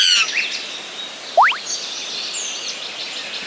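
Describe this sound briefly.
Birds chirping and singing throughout, with other animal calls over them.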